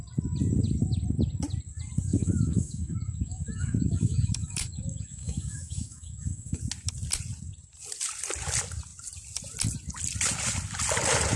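Cast net being hauled in by hand from a river, then lifted out of the water: from about two-thirds of the way through, water sloshes and streams off the wet mesh. Before that there is a low rumble, and three sharp clicks come a couple of seconds apart.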